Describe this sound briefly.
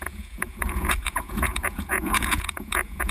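Sea water sloshing and slapping around a sea kayak and its deck-mounted camera, with a deep wind rumble on the microphone.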